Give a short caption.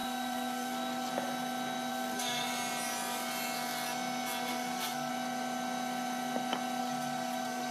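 Marunaka thickness planer running with a steady hum as a hardwood board is fed through, the cutter head planing the wood.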